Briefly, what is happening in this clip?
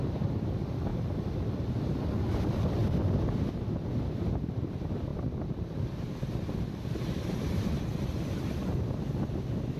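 Rough sea surf breaking and washing over rocks, mixed with strong wind rumbling on the microphone.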